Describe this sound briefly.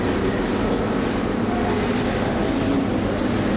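Indoor hall ambience: a steady low hum under a faint, indistinct murmur.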